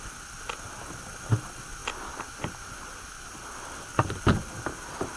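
About ten short knocks and light splashes, scattered and loudest a little past halfway, from a hooked pike being played on a spinning rod beside a small boat, over a steady hiss.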